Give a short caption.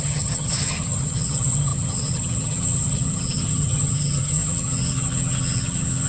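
Outdoor ambience: a steady high-pitched drone of insects with a faint, regularly pulsing chirp, and a few isolated clicks.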